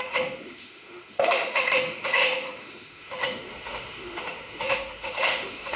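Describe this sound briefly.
Hard plastic cistern fittings (dual-flush valve and fill valve) clicking and knocking against each other and the ceramic tank as they are fitted and seated by hand.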